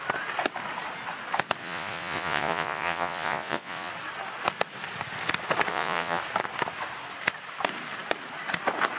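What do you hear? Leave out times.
Aerial firework shells bursting in quick, irregular succession, many sharp bangs throughout.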